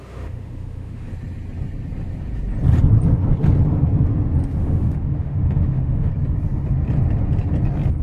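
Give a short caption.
Engine and road noise of a vehicle being driven, heard from inside the cab.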